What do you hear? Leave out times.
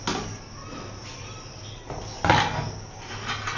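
Crinkle cutter slicing a cucumber on a plastic cutting board.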